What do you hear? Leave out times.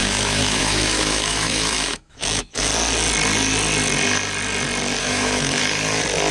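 WorkPro cordless 3/8-inch drive ratchet running under load.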